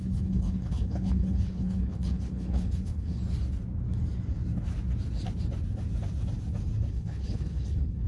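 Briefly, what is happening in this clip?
Microfiber towel rubbing over an SUV's plastic and chrome running board, a continuous scrubbing rub of quick wiping strokes.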